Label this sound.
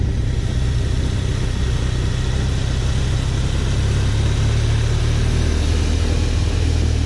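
motorcycle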